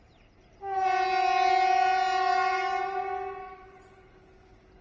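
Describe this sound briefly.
Locomotive horn of an approaching passenger train.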